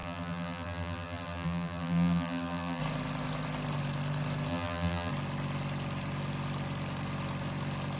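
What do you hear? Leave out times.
2006 Lamborghini Gallardo Spyder's V10 idling steadily through its stock exhaust, the exhaust valves held open by a vacuum-line mod, shortly after a cold start.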